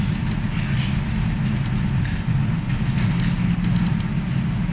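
Light, scattered clicks from working a laptop, a few single and several in quick pairs like double-clicks, over a steady low hum.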